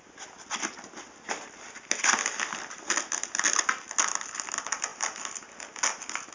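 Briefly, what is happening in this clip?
A chihuahua-whippet mix dog digging and nosing into a fabric messenger bag, the bag rustling and crinkling in irregular bursts.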